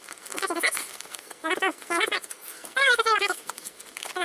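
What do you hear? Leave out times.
Packing tape being ripped off a cardboard shipping box in several short, screechy pulls, among scraping and knocking of the cardboard as the box is opened.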